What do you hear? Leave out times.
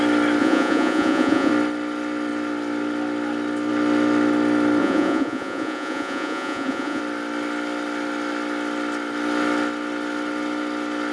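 Boat motor running steadily with an even, unbroken drone.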